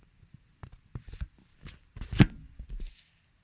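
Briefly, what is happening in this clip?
Handling noise: scattered clicks and short rustles.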